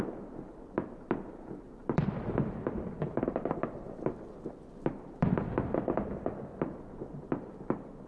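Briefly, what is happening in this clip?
Fireworks bursting: dozens of sharp bangs and pops at irregular intervals, each trailing an echoing rumble.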